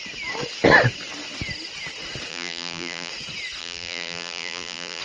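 A person coughs once, loud and short, about a second in. Behind it a rhythmic chirping from the night forest repeats about twice a second.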